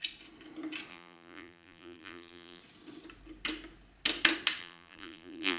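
Irregular clicks and knocks of hard 3D-printed plastic toy truck parts being handled and fitted together, with a quick cluster of sharp clicks about four seconds in.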